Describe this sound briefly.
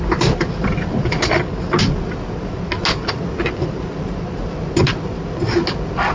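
Wooden jigsaw puzzle pieces clicking and tapping against the tabletop and each other as they are picked up and set down: a dozen or so light, irregular clicks, a few of them sharper.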